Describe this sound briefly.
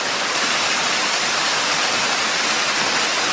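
Small waterfall cascading over rock steps: a steady rush of water.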